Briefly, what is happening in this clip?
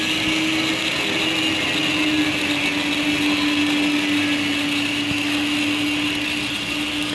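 Small electric drive motor of a KC 100 welding carriage running with a steady whine over a hiss.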